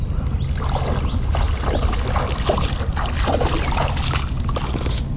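Legs wading through knee-deep water, a run of irregular splashes and sloshes that starts about half a second in and stops shortly before the end, over a steady low rumble.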